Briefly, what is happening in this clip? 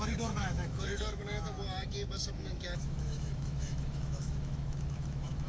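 Bus engine and road noise rumbling steadily inside the passenger cabin.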